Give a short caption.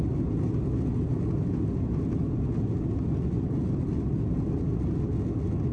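Airbus A330 jet engines spooling up to takeoff thrust, heard from inside the cabin.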